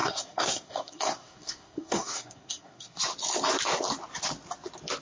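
A mailing package being handled and opened: irregular crinkling, rustling and scraping of its wrapping.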